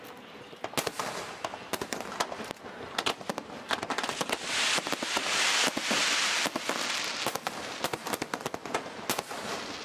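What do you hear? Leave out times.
Fireworks display: aerial shells bursting one after another in a continuous barrage of sharp reports.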